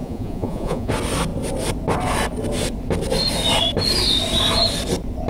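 Graphite pencil drawing on paper: faint scratching strokes as the outline is sketched.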